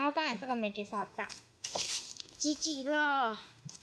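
Crinkling of a thin clear plastic bag as a squishy toy is pulled out of it, loudest about halfway through. A girl's voice is heard in short unworded bits before and after it.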